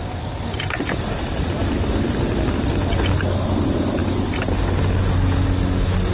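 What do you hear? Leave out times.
Outdoor marsh ambience.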